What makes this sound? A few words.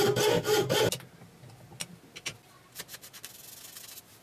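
jeweler's saw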